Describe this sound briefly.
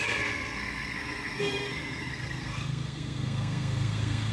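A motor vehicle passing in the street.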